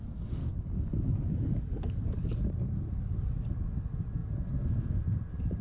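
Wind buffeting the camera's microphone, a loud uneven low rumble, with a few light clicks and taps from handling gear.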